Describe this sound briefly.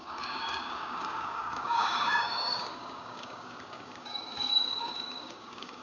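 Heljan OO gauge model of the Metropolitan electric locomotive Sarah Siddons passing, its DCC sound decoder playing electric-locomotive running sounds through its small speaker.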